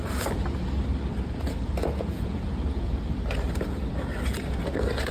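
Cardboard packaging being handled: light taps, scrapes and rustles as a box lid and insert are lifted and a plastic handset is taken out of its tray, with a small cluster of taps near the end. A steady low hum runs underneath.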